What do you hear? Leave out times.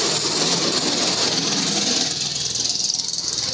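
Several go-kart engines running in a pit lane, with a low, steady engine hum underneath.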